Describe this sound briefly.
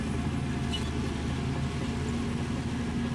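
Diesel engines of heavy earthmoving machinery running steadily.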